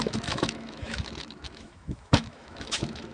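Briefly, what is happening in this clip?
Handling noise from a hand-held phone camera being carried while walking: scattered clicks, knocks and rustles.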